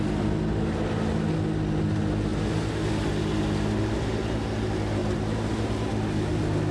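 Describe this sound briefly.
Vaporetto water bus's diesel engine running steadily at cruising speed, over the rush of water along the hull.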